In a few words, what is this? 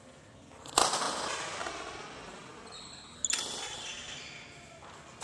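badminton racket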